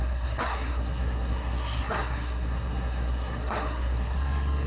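A heavy diesel engine idling steadily, with three sharp knocks about a second and a half apart.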